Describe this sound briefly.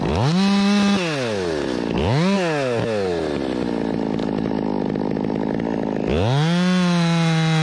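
Two-stroke top-handle chainsaw cutting limbs off a fir trunk, revved to full throttle in bursts.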